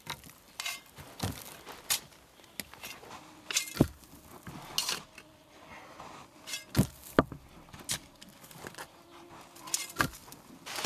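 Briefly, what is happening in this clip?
Hand construction work with dead-wood logs: logs knocking and thudding as they are set into a log wall, with a shovel scraping and sand being thrown in brief rushes. The sound comes as a string of separate knocks with a few longer rushes between them.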